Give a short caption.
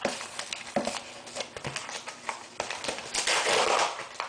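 Paper envelope being handled and opened by hand: irregular crinkling and rustling of the paper.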